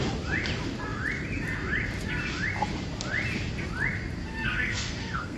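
Baby long-tailed macaque crying in a steady run of short high-pitched calls, about two or three a second, each rising and then held. Near the end the calls turn into falling notes.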